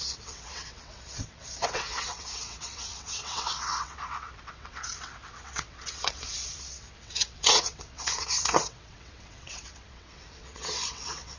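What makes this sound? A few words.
paper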